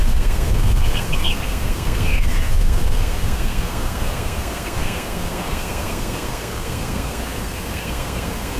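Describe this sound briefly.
Wild birds chirping and twittering in many short high calls.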